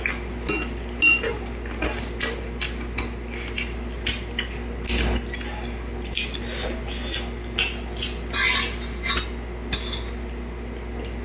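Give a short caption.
Metal chopsticks tapping and clinking against a metal plate and pot in scattered light clicks at irregular intervals.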